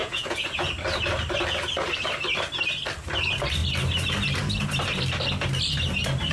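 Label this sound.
chicks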